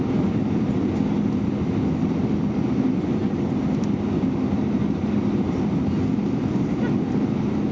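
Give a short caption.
Airbus A319 cabin noise heard from a window seat over the wing on approach: a steady rush of airflow and the CFM56-5B5 turbofan engines running, with a steady low hum in it.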